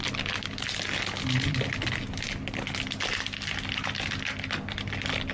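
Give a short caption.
Plastic snack-bar wrapper crinkling as it is torn open by hand.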